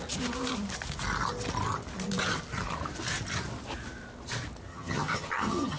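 Pug playing with a plastic ball, making short low vocal sounds amid scuffing and bumping of the ball, with one sharp knock about two-thirds of the way through.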